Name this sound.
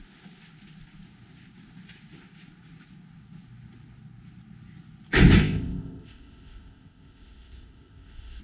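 door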